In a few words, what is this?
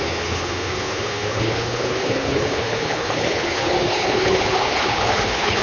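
car engine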